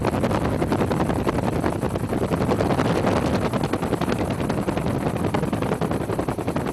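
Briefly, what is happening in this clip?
Helicopter noise heard from aboard the aircraft.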